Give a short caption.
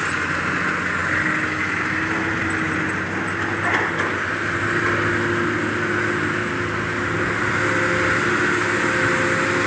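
Diesel engines of heavily loaded goods trucks running steadily as they pull slowly past, their low engine note shifting gradually in pitch.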